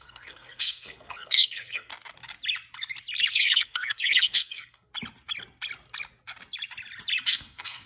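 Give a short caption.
A budgerigar pair chattering.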